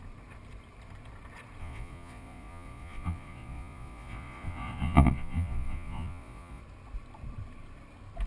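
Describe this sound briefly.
Water sloshing and lapping against the hull of a Hobie Adventure Island sail kayak as it moves slowly through calm water, with a few sharp knocks from the boat's hull and fittings.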